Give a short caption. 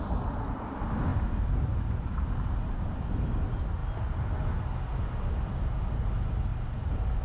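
A car driving along a road.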